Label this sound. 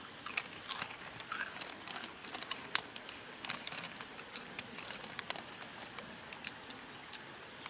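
chip bag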